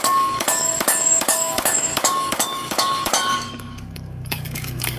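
Rapid string of handgun shots, about four a second, each answered by the ring of a steel plate target being hit. The shooting breaks off for about a second a little past the middle, a reload, then a few more shots with steel ringing.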